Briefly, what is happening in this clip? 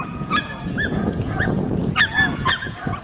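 Border collie giving many short, high-pitched yips and barks while running an agility course.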